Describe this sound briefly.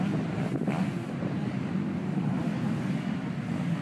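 Several MX2 motocross bikes racing round the track, their engines revving up and down in a continuous mixed drone.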